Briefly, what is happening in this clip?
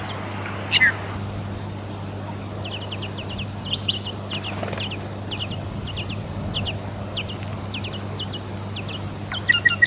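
Tawny-crowned Honeyeater nestlings begging.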